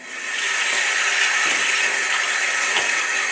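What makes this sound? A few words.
water tap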